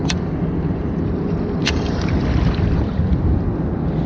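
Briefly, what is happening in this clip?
Wind rumbling steadily on the microphone, with water washing against shoreline rocks, broken by a few sharp clicks.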